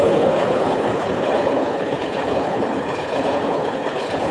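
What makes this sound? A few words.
freight train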